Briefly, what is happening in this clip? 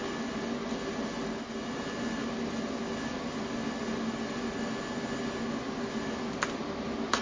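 TIG welding arc on mild steel at about 140 amps, a steady buzzing hiss as filler rod is fed into the puddle.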